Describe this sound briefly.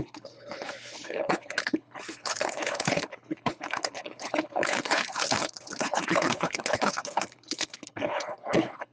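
A cardboard trading-card box being opened by hand.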